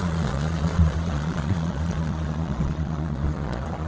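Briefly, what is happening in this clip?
Bass boat's outboard motor running steadily, with water and wind noise over the hull.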